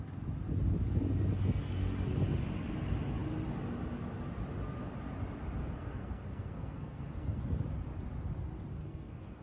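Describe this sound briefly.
City street traffic.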